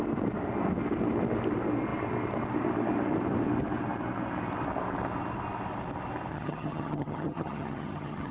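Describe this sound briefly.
A distant helicopter flying closer, its faint whine rising out of steady road-traffic noise, with wind rumbling on the microphone.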